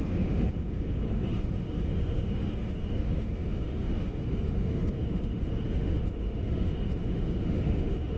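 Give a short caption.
Airbus A321-211's CFM56 jet engines spooling up to takeoff thrust, heard inside the cabin: a low rumble.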